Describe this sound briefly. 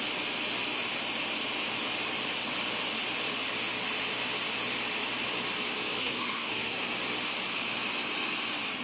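Ninja Professional 1100-watt blender running on its highest speed, puréeing a thick carrot soup into a smooth bisque.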